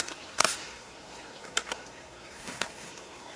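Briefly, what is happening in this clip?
Camera handling noise.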